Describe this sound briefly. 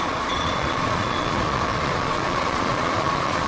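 Automatic shrink sleeve labeling machine running.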